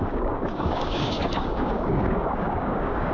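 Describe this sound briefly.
Water rushing and spraying over a surfboard's nose and the GoPro mounted on it as the board runs through whitewater on a small wave, with wind buffeting the microphone.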